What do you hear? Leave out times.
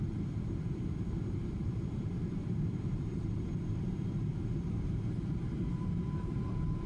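Airliner cabin noise during the descent to landing: a steady, low rumble of engines and airflow heard from a window seat.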